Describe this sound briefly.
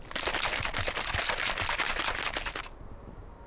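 Blue plastic Bivo drink bottle being shaken hard by hand to mix the oat-and-cocoa powder with hot water: a fast rattling slosh in two bouts with a short break between.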